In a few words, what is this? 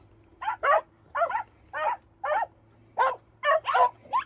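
dog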